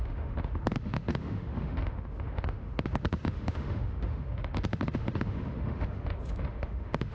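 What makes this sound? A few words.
fireworks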